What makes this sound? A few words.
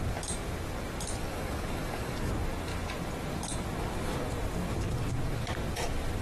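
mouse clicks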